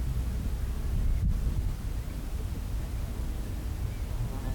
North Hamarsland, Tingwall, Shetland Islands, UK - Eavesdropping on grazing sheep
This is the sound of Pete Glanville's organic Shetland sheep grazing in their field. It is a very quiet recording, but I think that if you listen closely you can hear the sheep grazing in it. Recorded with Naint X-X microphones slung over a fence and plugged into a FOSTEX FR-2LE